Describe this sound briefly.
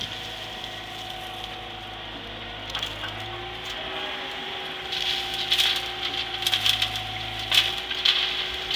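Caterpillar M312 wheeled excavator working, heard from inside its cab: diesel engine and hydraulics running with a steady whine that shifts in pitch as the arm and bucket move.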